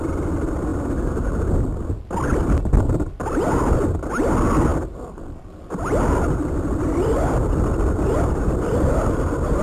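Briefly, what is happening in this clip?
Electric RC off-road car driving, its motor and gears whining with a pitch that rises and falls again and again as the throttle is worked, over rough tyre and drivetrain noise.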